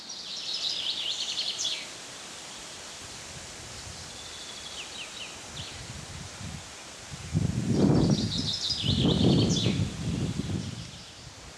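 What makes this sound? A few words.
birds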